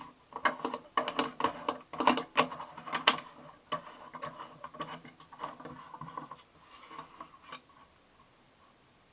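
Clicks and knocks from handling a metal fret slotting miter box as its clamp knobs are turned. The clicks come quickly for the first few seconds, thin out, and stop about eight seconds in.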